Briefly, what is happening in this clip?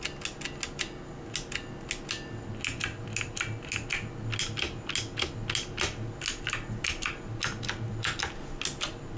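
Outemu Blue clicky mechanical switches on a Dierya 60% keyboard.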